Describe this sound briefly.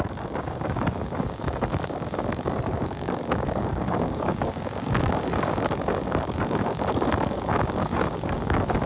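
Steady noise of travel in a moving car: engine, tyres on the road and wind buffeting the microphone, fluttering without a break.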